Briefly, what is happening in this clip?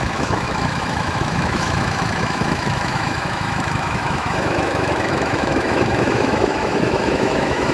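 Motorcycle engine running as the bike rides along a paved road, under a steady rush of wind and road noise.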